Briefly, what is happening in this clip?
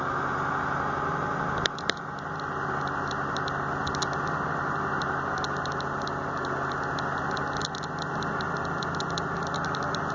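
Truck-mounted crane's diesel engine running steadily while its hydraulic boom is raised.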